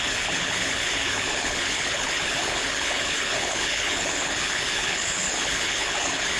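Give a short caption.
A single click.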